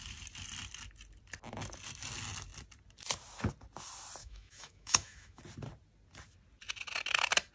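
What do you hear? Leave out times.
Close-up paper handling: journal pages and sheets of patterned scrapbook paper are rustled, tapped and slid into place, with many sharp clicks and short crinkles.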